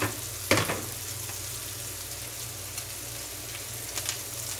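Chicken liver masala sizzling steadily on a hot tawa griddle, with a couple of sharp clicks in the first second.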